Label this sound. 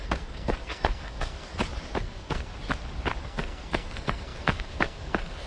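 footsteps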